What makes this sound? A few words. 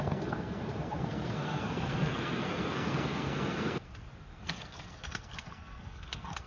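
pouring water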